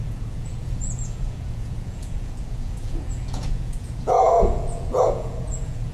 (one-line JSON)
{"title": "Glendale Ln, Beaufort, SC, USA - Neighborhood Ambiance", "date": "2021-12-24 11:20:00", "description": "A recording taken on the doorstep of a house. Many birds are heard throughout the recording. A neighbor's dog begins to bark at 05:30. Human activity is heard throughout the neighborhood, including vehicles and people talking.\n[Tascam DR-100mkiii & Primo EM-272 omni mics]", "latitude": "32.41", "longitude": "-80.70", "altitude": "13", "timezone": "America/New_York"}